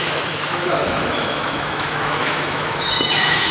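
Celluloid/plastic table tennis balls striking rackets and table tops at several tables at once, each contact a short high-pitched ping, with a cluster of them near the end.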